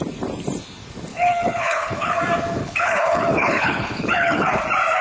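Hunting beagles baying as they trail a rabbit: long drawn-out notes that start a little over a second in and go on with only short breaks.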